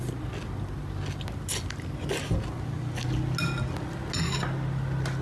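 A baby monkey biting and chewing pieces of fruit, with a few sharp clicks, the two loudest in the second half, over a steady low hum.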